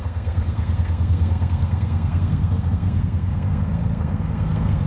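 Vintage sedan's engine running with a steady, deep rumble as it drives slowly past, swelling in the first second.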